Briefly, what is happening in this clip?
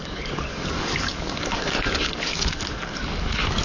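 River water splashing and trickling around a hand as a small brown trout is lowered into the water and released.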